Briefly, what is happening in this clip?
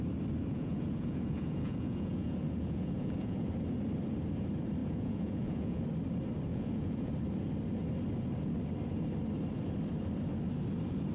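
Steady low drone inside the cabin of an Airbus A320-232 in flight: engine noise from its IAE V2500 turbofans mixed with rushing airflow, with a few faint clicks.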